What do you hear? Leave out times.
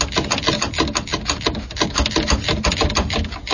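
Flex-head ratchet clicking in rapid runs while 8 mm bolts holding the A/C condenser to the radiator are backed out, with short pauses between runs.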